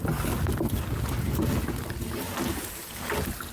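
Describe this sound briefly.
A small fishing boat rocking on a choppy sea: water against the hull and wind on the microphone.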